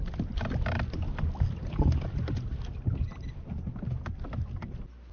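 Water sloshing against a fishing kayak's hull, with wind on the microphone and scattered knocks and clicks. Near the end it cuts abruptly to a steady low hum.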